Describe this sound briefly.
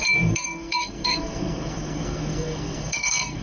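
Metal fork clinking against a ceramic plate while knocking rolled oats off it into a plastic blender cup: a quick run of sharp clinks with a short ring.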